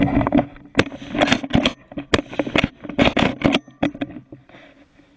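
Handling noise close to the microphone of a gun-mounted camera: a rapid, irregular run of sharp knocks, clicks and scrapes with rustling, lasting about four seconds and then dying away.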